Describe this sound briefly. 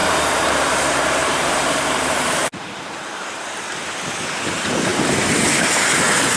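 Toronto Flexity Outlook low-floor streetcar running past on wet street rails in the rain, mixed with the hiss of wet traffic.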